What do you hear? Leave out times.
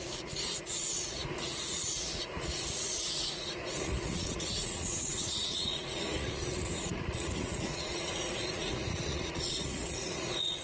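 Wood lathe spinning a wooden blank while a hand-held turning tool cuts into it: a continuous scraping cut, broken by many brief gaps as the tool eases off, with a steady lathe hum underneath.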